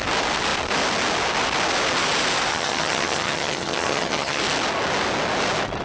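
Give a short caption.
Heavy wind buffeting on the microphone of a handheld camera riding in the front car of a steel roller coaster at speed. It makes a continuous loud rush, broken by many sharp crackling knocks.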